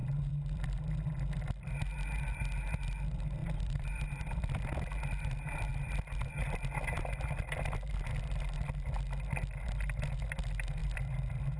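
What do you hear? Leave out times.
Wind buffeting the microphone of a camera moving along a rough dirt trail, a steady low rumble with frequent small clicks and rattles from the mount as it jolts over the ground.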